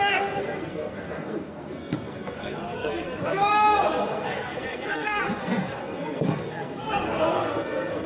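Footballers shouting to each other across the pitch: several short calls, the longest and loudest about three and a half seconds in. A single sharp thump comes near the end.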